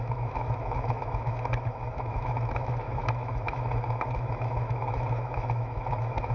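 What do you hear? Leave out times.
Wind and ride noise on a handlebar-mounted GoPro Hero 4 as the bicycle rolls along a concrete path: a steady low rumble with small knocks from bumps in the path.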